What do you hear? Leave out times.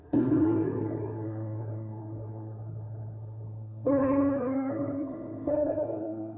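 Hanging gongs struck one at a time with a mallet, each stroke ringing on and slowly fading.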